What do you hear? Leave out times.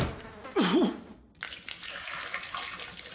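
Chamber-pot chores: liquid sloshing and splashing as pots are emptied and washed, in a string of short separate sounds.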